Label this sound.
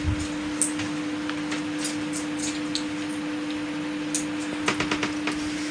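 handling noise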